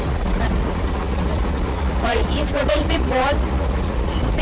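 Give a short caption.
A person's voice speaking a few words in short snatches over a loud, steady low rumble.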